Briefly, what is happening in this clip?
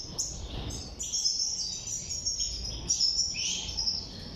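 Aviary finches, goldfinches among them, twittering and chirping in quick, high-pitched phrases without a break.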